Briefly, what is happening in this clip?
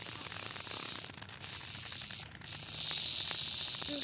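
Insect buzzing.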